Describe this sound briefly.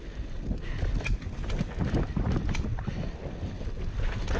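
Wind buffeting the microphone over the running rumble and rattle of a Specialized Demo 8 downhill mountain bike ridden fast down dirt singletrack, with frequent short knocks and clatters as it hits roots and bumps.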